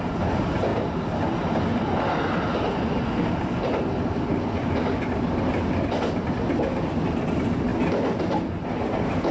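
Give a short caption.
HB-E210 series hybrid diesel railcar running along the line, heard from the cab, its wheels clicking over rail joints.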